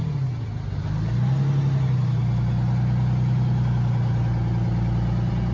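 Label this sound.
fire engine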